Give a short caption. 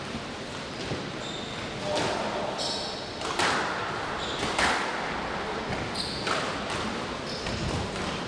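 Squash rally.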